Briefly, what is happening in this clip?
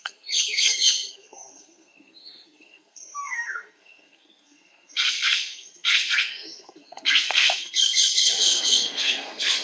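Birds calling in the trees.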